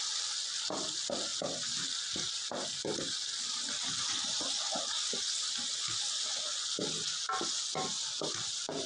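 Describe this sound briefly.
Chicken pieces sizzling as they fry in a metal pot with onions and tomatoes.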